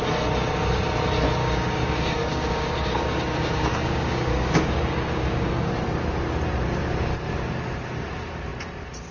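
A vehicle engine running steadily, with a single sharp click about four and a half seconds in, fading out near the end.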